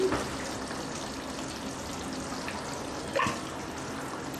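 Chicken curry simmering in a wok with a steady, watery bubbling while coconut cream is scooped from a can into it. A single metal clink about three and a half seconds in.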